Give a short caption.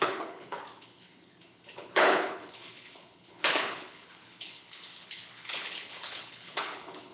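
Knocks and clatter of hard plastic from an enMotion automatic paper towel dispenser being handled while batteries and a paper towel roll are fitted into it.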